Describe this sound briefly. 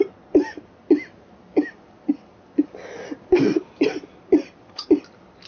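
A woman's coughing fit into a handkerchief.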